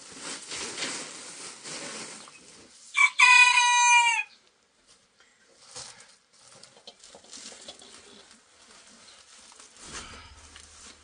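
A rooster crows once, about three seconds in: a single loud call lasting about a second.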